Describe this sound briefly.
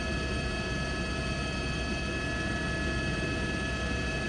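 Helicopter engine and rotor noise picked up aboard the news helicopter: a steady low rumble with several constant high whining tones over it.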